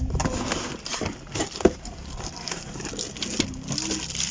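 Cardboard box and plastic packaging rustling and scraping as hands pull a packed item out of the box, with irregular crinkles and knocks; one sharper knock comes about two seconds in.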